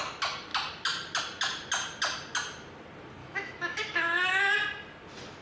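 Indian ringneck parrot calling: a rapid, even run of about nine short, sharp calls, roughly three a second. About three and a half seconds in comes one longer, drawn-out call.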